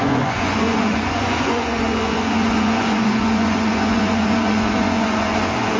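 Countertop blender running at speed, blending a liquid pudding batter: a loud, steady whir with a hum underneath, cutting off suddenly near the end.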